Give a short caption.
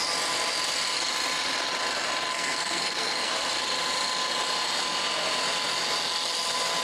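Class 37 diesel locomotive running as it approaches slowly, its English Electric engine giving a steady high turbocharger whistle over the engine noise.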